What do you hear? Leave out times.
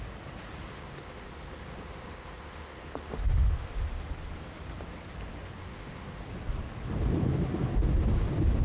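Steady rain with thunder.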